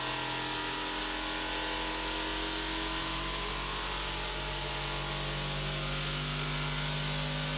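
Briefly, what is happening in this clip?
Flashforge Adventurer 5M Pro 3D printer running.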